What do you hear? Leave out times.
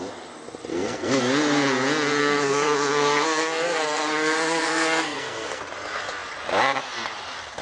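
KTM 300 EXC two-stroke enduro motorcycle engine revving, its pitch rising and falling.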